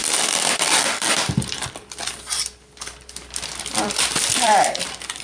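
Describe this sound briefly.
Plastic postal satchel crinkling and rustling as it is torn open and a wrapped parcel is pulled out.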